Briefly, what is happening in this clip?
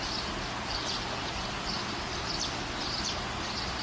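Steady background noise with a low hum, and faint, short high chirps scattered throughout.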